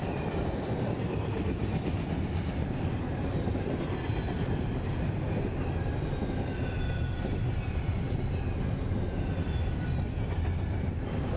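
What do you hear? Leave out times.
Double-stack intermodal freight train rolling past at speed: a steady rumble and clatter of steel wheels on rail, with faint wheel squeal.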